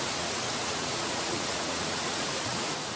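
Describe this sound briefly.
Rushing water of river rapids, a steady hiss.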